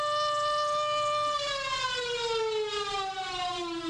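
Civil defense warning siren, the signal to take cover. It holds one steady tone, then from about one and a half seconds in slowly falls in pitch.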